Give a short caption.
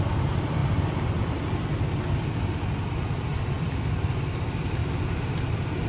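1997 GMC Sierra 1500's Vortec 4.3 V6 gas engine idling steadily at a little under 1000 rpm, a low even rumble heard from inside the cab.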